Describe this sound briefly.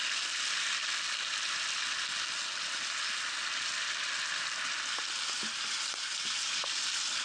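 Frog meat, onion and chili cooking in sauce in a metal pan over a wood fire, giving a steady high sizzle. A few sharp pops stand out from it.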